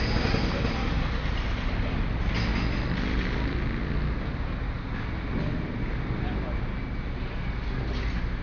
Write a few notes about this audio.
road construction, Standing on the roadside